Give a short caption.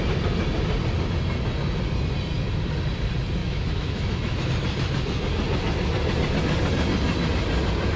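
Freight cars of a mixed freight train (tank cars, refrigerated boxcars and covered hoppers) rolling past close by: the steady, loud rumble and rattle of steel wheels on rail.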